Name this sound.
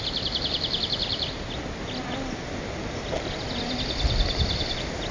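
animal call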